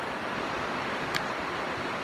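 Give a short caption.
Steady rush of river rapids, with a few faint clicks.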